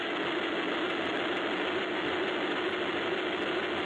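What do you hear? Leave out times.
1:16 radio-controlled Tiger I model tank driving, heard from a camera on the tank itself: steady mechanical running noise of its drive and tracks, with a few sharp knocks.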